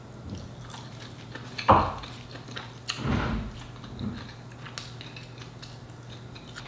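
Close-miked eating sounds: a mouthful of rice taken by hand, bitten and chewed, with short sharp mouth sounds about one and a half seconds in and again around three and four seconds in.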